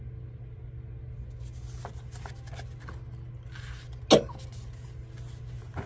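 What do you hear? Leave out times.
Steady low electrical or fan hum in a small room.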